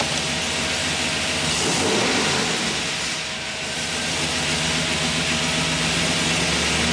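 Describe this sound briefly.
502 big-block V8 in a 1937 Ford hot rod driving in gear, heard from inside the cabin.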